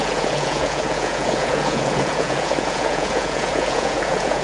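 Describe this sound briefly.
Steady rush of swirling, flowing water, with three brief sharp clicks spread through it.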